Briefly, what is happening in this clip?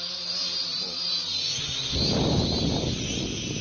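Syma X5HW quadcopter's small electric motors and propellers whining at close range, the pitch rising and falling with the throttle.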